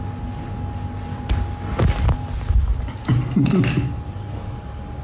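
Clicks and soft knocks as a phone is handled, then a short chuckle.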